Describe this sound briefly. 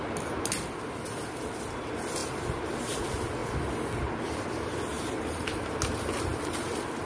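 Scissors snipping a series of short cuts into folded newspaper.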